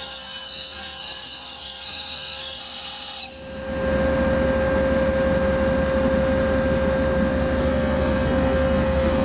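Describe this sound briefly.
TEP70BS diesel locomotive idling with a steady low rumble and whine.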